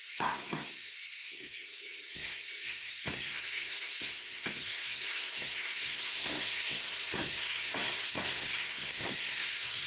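Onion, coconut, herbs and tomato sizzling as they roast in a frying pan, stirred and scraped with a wooden spatula that knocks against the pan at irregular intervals. The stirring gets busier about two and a half seconds in.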